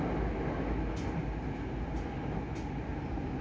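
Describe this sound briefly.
Running sound inside a Yokohama Municipal Subway 3000S-type train car: steady wheel-and-rail rumble with scattered clicks from the track.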